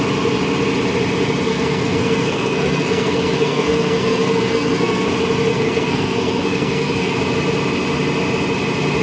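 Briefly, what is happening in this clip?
Steady hum of running machinery in a chiller plant room, with several steady tones.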